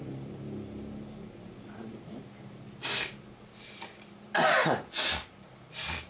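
A person coughing in a run of short bursts, four or five over about three seconds, with the loudest cough about halfway through.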